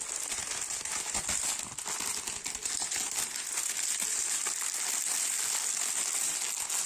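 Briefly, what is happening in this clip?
Cellophane wrapper crinkling and crackling around a dry porous car-wash sponge as it is handled and pulled out of the packaging.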